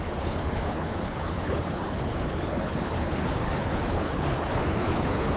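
Shallow sea surf washing in and out over sand in a steady rush.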